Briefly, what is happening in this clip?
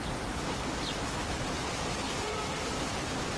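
Saddle tank steam locomotive hauling a goods train and approaching. Its steady exhaust and running noise grows gradually louder, with no distinct beat.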